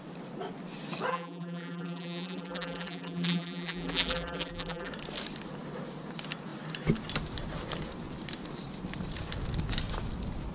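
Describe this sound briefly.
Climbing rope and harness hardware being handled: scattered light clicks and rustling from the rope, carabiners and branches.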